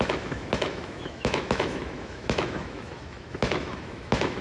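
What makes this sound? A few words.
fireworks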